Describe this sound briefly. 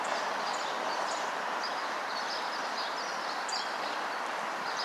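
Small birds chirping in short, scattered calls over a steady, even background rumble.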